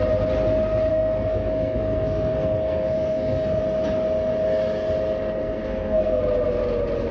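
Train horn held in one long continuous blast of two close notes, sliding up into pitch, holding steady and sagging near the end, over the low rumble of the train running.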